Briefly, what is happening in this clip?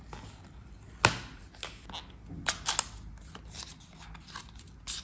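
Cardboard and paper packaging of an Apple Watch being handled and opened: scattered taps, scrapes and paper rustles.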